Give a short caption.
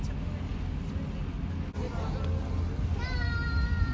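Boat engine idling with a steady low rumble, under faint voices.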